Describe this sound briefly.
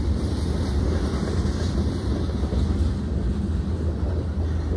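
Freight train of covered hopper cars rolling past a grade crossing: a steady, continuous rumble of wheels on rails.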